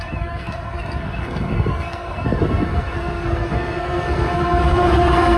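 Lead diesel-electric locomotives of a double-stack freight train approaching and passing close by. A steady multi-tone engine hum and a low rumble grow louder, peaking near the end as the lead unit goes by.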